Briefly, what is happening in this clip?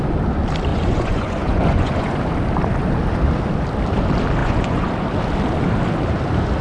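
Wind buffeting the microphone over small waves washing across shallow reef rock.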